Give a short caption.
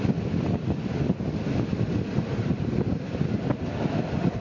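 Passenger train carriage running along the track, a steady rushing rumble of wheels on rails with clattering as it crosses joints and switches, heard from the carriage window.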